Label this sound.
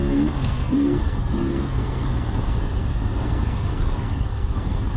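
dirt bike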